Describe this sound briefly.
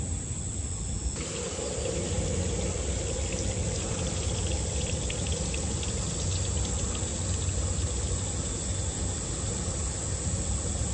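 Insects chirring steadily in one unbroken high tone.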